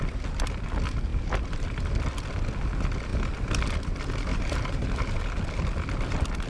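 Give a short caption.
Mountain bike descending a dirt trail: tyres rumbling over the ground and wind buffeting the microphone, with frequent short rattles and knocks from the bike over bumps.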